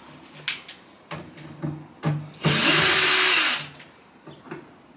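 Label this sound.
cordless drill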